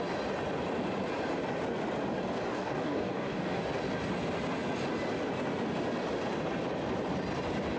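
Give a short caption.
A long mixed freight train of boxcars, tank cars and coal gondolas rolls past close by: the loud, steady rumble and clatter of steel wheels on the rails as car after car goes by.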